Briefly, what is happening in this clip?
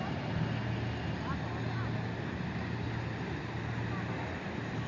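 Toyota Fortuner SUV driving slowly across pavement, its engine a steady low hum, with people talking in the background.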